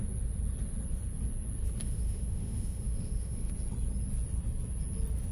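Steady low outdoor rumble with a fluttering loudness, with a faint steady high-pitched whine over it and one faint click a little past one and a half seconds in.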